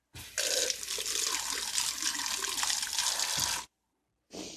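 Water running steadily for about three seconds, starting about half a second in and stopping suddenly, with a short burst of noise near the end.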